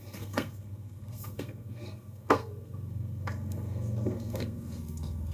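Short knocks and clicks of a stand mixer's stainless steel bowl and body being handled, the sharpest about two and a half seconds in, over a steady low hum.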